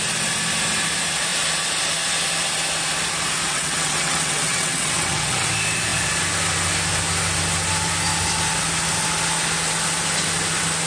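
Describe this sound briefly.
Sawmill band saw running with a steady hum and hiss as the carriage feeds a camphor log through the blade, slabbing it.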